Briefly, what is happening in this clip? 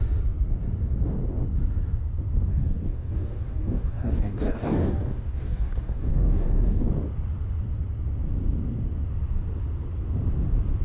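Wind rushing over the microphone of a paramotor gliding with its engine out: a loud, steady low rumble of airflow with no motor running.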